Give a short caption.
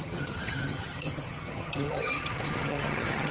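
Cutlery clinking against a bowl of bakso (meatball soup) while eating.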